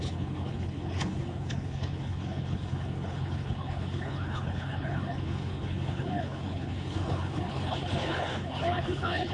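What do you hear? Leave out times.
A vehicle engine running steadily as a low, even drone.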